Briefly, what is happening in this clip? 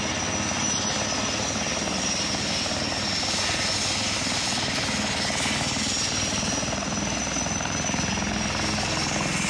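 Turbine helicopter running on the ground.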